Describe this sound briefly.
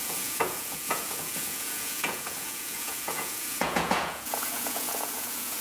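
Ground turkey and onions sizzling in a frying pan.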